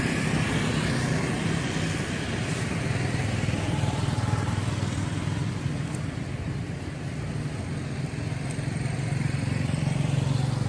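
Steady low rumble of a motor engine running, swelling slightly twice.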